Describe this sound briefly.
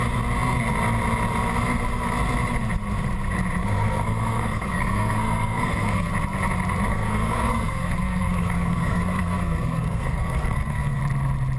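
Dirt bike engine running while being ridden, its revs rising and falling with the throttle.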